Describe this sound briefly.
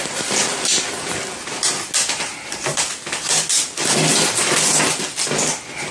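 A crow tearing and tugging at a water-soaked paper balloon with its beak.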